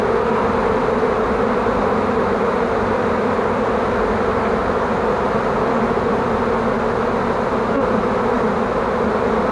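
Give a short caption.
Steady hum of a swarm of honeybees crowding on and inside a mesh swarm box as the swarm is being collected.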